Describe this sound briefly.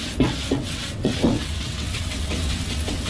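Wok cooking: oil sizzling in a hot carbon-steel wok and a steel ladle clanking and ringing against the wok and metal prep bowls.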